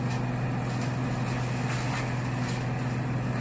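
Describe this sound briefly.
A heavy truck engine running steadily at one constant speed, giving a loud, even, low drone.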